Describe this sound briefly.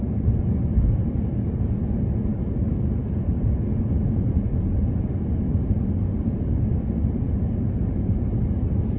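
Steady low rumble of a moving vehicle, running evenly without letting up.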